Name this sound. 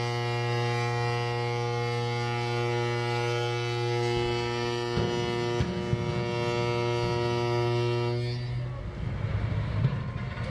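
ship launch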